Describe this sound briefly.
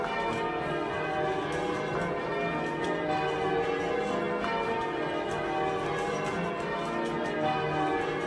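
Church tower bells ringing changes: a peal of many bells struck in continuous rotating sequence, their tones overlapping at a steady level.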